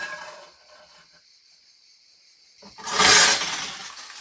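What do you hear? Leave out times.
A few light knocks and scrapes.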